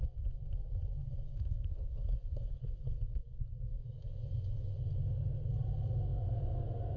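Continuous low rumble of movement and handling noise on a mask-mounted action camera's microphone as the wearer moves quickly, with scattered faint taps and clicks.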